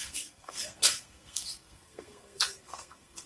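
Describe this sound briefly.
Close-up eating sounds of a person biting and chewing corn on the cob: irregular wet smacks and crunchy clicks.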